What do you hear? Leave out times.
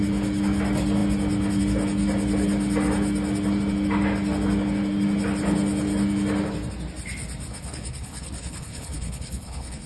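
Colored pencil scratching on a coloring-book page in repeated shading strokes.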